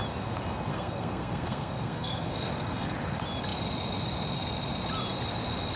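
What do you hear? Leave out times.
Outdoor marsh ambience.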